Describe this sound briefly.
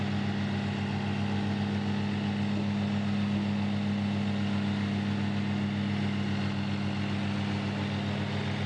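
Greenmech Safe-Trak tracked woodchipper's engine running steadily at an even pitch while it drives the machine on its tracks.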